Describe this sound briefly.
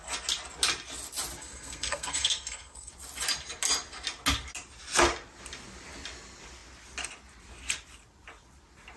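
Irregular light clicks and clinks of bicycle headset parts, the top bearing, expansion ring, bearing cover and stack of headset spacers, being slid down a fork steerer and seated by hand.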